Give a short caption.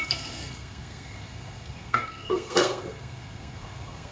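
Slotted metal spatula scraping and clinking against the inside of a metal pot as deep-fried soya chaap pieces are scooped out of the oil, in several separate bursts over a low steady hum.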